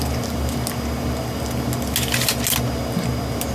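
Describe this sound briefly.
Clear plastic clamshell food container crinkling and clicking in short, scattered bursts as it is opened and handled.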